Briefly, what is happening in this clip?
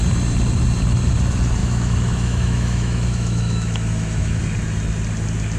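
Tour boat's engine running steadily at cruising speed, an even low hum, with a hiss of wind and water from the boat's movement.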